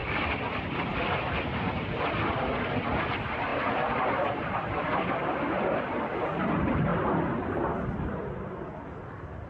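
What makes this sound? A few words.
jet aircraft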